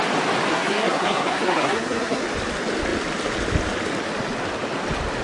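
Small, shallow mountain creek rushing over rocks in a riffle: a steady, fairly loud rush of water. About two seconds in the sound shifts slightly, and a few low knocks come in underneath.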